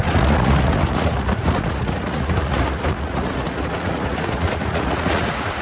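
Wind buffeting a phone microphone held out of the window of a car at highway speed, a steady heavy rush with the car's road and tyre noise under it.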